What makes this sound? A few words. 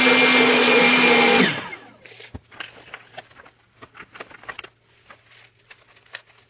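electric motor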